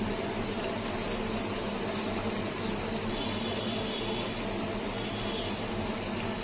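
Mathri (wheat-flour pastries) deep-frying in a pan of hot oil over medium heat: a steady sizzle with bubbling.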